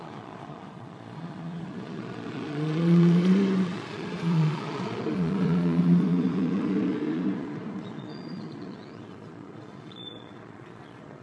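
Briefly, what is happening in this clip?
A road vehicle passing close by over a steady background of distant traffic noise. Its engine climbs in pitch as it speeds up.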